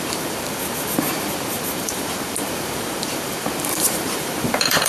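Prismacolor pencil blending over paper, with faint light strokes and small ticks. About five seconds in comes a brief cluster of louder clicks and scrapes.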